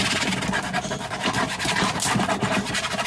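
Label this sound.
slime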